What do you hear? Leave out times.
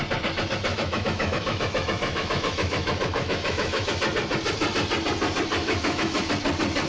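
Steam locomotive chuffing in a rapid, even rhythm that slows and drops in pitch as the train loses speed.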